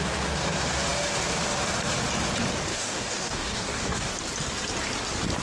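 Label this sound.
rain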